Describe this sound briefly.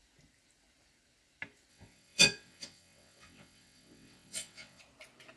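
Clinks and light taps of a metal spoon and glass containers handled on a tabletop.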